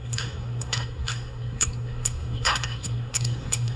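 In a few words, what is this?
fork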